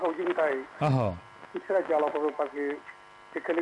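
Speech only: a voice talking in a radio broadcast. A faint steady hum shows through in a brief pause about three seconds in.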